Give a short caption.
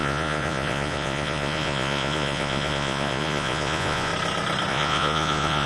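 Kubota MU5502 tractor's four-cylinder diesel engine idling steadily with an even low chug.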